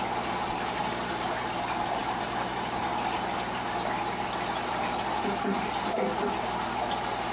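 Steady running and splashing water from an aquarium filter returning water into the tank. Two brief louder noises come a little over five and six seconds in.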